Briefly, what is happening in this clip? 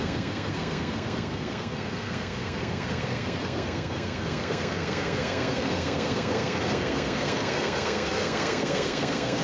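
A freight train approaching and passing.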